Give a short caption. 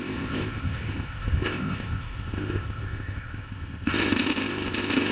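Honda TRX450R sport quad's single-cylinder four-stroke engine under way, its pitch rising and falling as the throttle is opened and closed. Several bursts of hard revving stand out.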